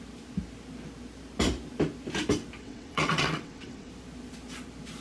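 Kitchenware being handled on a kitchen counter: a faint knock about half a second in, then a run of sharp knocks and clinks, and a longer clatter just after three seconds.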